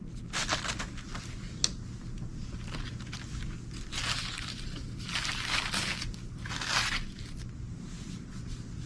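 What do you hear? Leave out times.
Crinkling and rustling of a paper-and-plastic sterile underpad from a catheter kit as it is unfolded and slid under the hips of a patient manikin. It comes in several short bursts, with one sharp click, over a low steady hum.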